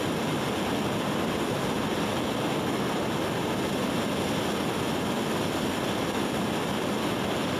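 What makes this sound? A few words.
rocket engine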